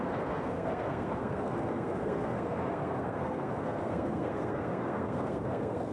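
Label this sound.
motorbike ride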